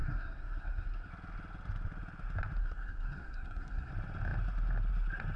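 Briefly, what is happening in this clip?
A 160 cc pit bike's single-cylinder engine running steadily at low revs.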